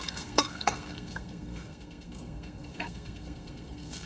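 A few sharp clinks and knocks of a bowl against a glass blender jar as ingredients are tipped in onto chunks of fruit. The loudest clink comes about half a second in, and a lighter one comes near the three-second mark.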